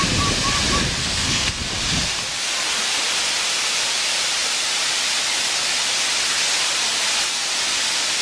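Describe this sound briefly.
Powerscourt Waterfall, water cascading down a steep rock face, giving a steady, even rushing hiss.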